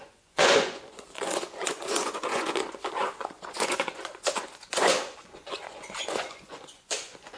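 A cardboard box being opened and a heavy-duty rubber motorcycle inner tube pulled out of it and handled: irregular rustling, crinkling and rubbing, with a sudden loud rip-like scrape about half a second in.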